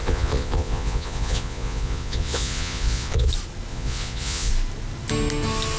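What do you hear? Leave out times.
Stylus tapping and stroking on a drawing tablet: scattered light taps and soft scratchy strokes.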